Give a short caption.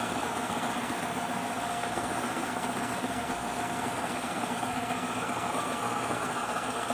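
Combine harvester running steadily during rice harvesting, its engine and machinery giving a constant hum with a steady whine. Harvested rice grain pours from the auger spout onto the pile in the grain tank.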